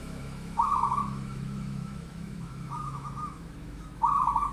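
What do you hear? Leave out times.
A local-strain zebra dove (perkutut) in a cage cooing.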